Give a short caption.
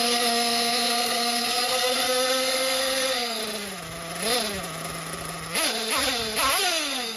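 Small nitro glow engine of a 1/8-scale nitro truggy running on its first fuel fill while its carburettor is tuned, with several short revs.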